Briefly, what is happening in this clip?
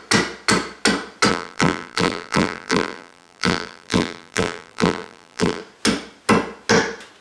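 Round-headed wooden carver's mallet striking a gouge, chipping out the hollow of a green bigleaf maple bowl blank.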